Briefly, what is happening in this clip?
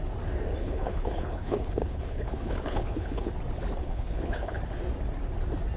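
Wind rumbling on the microphone, with small waves lapping at the lakeshore in short, scattered splashes.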